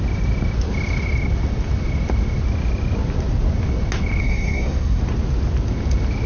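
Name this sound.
cricket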